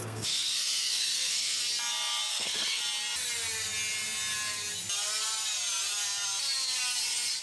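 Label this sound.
angle grinder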